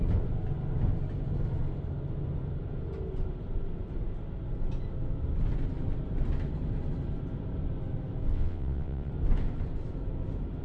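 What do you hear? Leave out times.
MAN Lion's City NL323 city bus's six-cylinder diesel engine running while the bus drives, its pitch rising and falling several times as it pulls away and eases off. Occasional short clicks and rattles are heard over the drone.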